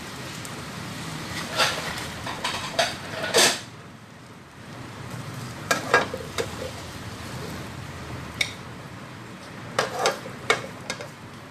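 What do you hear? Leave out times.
A metal spatula scraping and clanking against a steel wok in irregular strokes as fried rice is scooped out into a bowl, over a faint sizzle from the hot wok.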